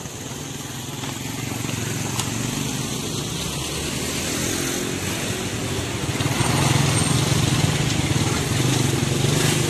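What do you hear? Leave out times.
Motor vehicle engines running steadily.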